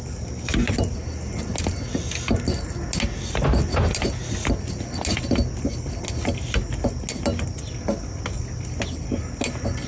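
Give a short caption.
Metal clicks and clinks of a grease gun worked on the zerk fitting of a trailer's leaf-spring equalizer: scattered single clicks.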